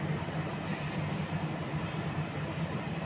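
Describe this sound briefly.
Steady low rumble and hum of background machinery noise.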